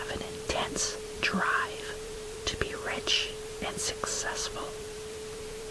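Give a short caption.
Whispered affirmation phrases in three runs, over a steady tone near 432 Hz and a constant hiss of noise.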